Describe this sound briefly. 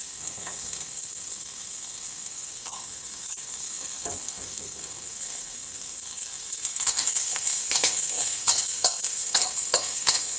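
Onions, garlic and red chilies sizzling in hot oil in a steel wok: a steady hiss.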